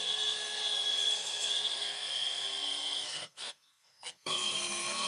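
Handheld power drill boring a hole through a small wooden block, its motor whining at a steady pitch. It runs in spurts: a brief one at the start, a long run of about three and a half seconds, two quick blips, then another short run that winds down near the end.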